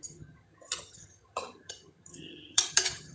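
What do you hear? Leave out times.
Metal spoon scraping and clinking against the side of a metal cooking pot while stirring cooked rice together with fried vegetables, in irregular knocks and scrapes.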